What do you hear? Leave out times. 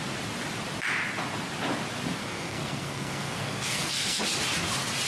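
Communion vessels and linens being handled at the altar.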